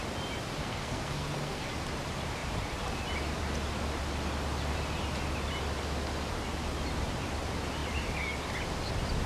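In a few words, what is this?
birds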